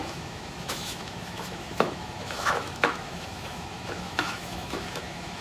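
Paper leaflet rustling as it is pulled out and unfolded by hand, with a handful of short, sharp taps and clicks from handling, the longest rustle a little over halfway through.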